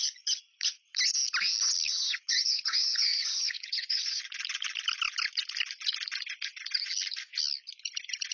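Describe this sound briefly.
Swiftlet lure call for a swiftlet house: a dense, continuous twittering of many swiftlet chirps.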